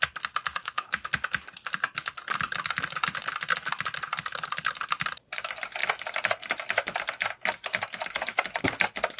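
Rapid typing on a mechanical keyboard, a dense run of key clicks. For the first half or so it is a Keychron C2 fitted with Kailh Box White switches. After a brief break about halfway through, the typing goes on on an old keyboard with white Alps clone switches, which sound very close.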